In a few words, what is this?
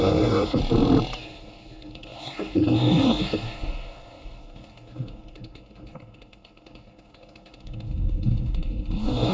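chainsaw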